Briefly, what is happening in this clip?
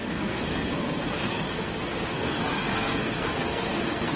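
Freight train's boxcars and flatcars rolling past close by: a steady rumble of steel wheels on the rails with a rhythmic clickety-clack.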